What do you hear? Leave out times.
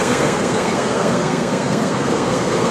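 Train of heritage passenger carriages rolling past on the track, wheels rumbling and clicking over the rails.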